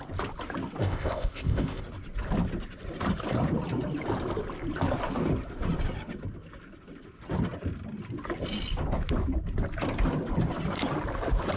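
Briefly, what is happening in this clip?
Water lapping against the hull of a drifting boat, with uneven wind buffeting the microphone.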